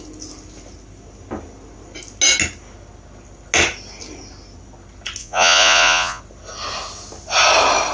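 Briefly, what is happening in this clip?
Forks clicking lightly against plates a few times.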